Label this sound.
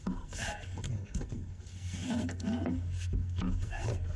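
tools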